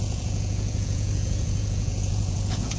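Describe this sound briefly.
Farm tractor diesel engine running steadily, with a few faint clicks.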